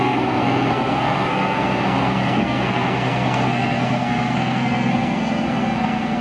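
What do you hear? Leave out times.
Small diesel switcher locomotive's engine running steadily as it hauls a train of tank cars.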